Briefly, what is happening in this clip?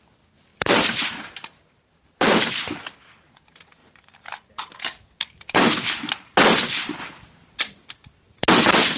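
Rifle fire on a firing line during a prone rapid-fire string.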